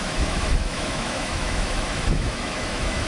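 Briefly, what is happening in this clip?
Rollover car wash gantry travelling over a car, a steady rushing hiss of spraying water over the hum of its machinery.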